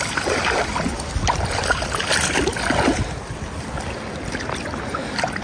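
A hooked brown trout splashing and thrashing at the surface of the river while being played in, with a few brief splashes in the first half, over the steady rush of moving water.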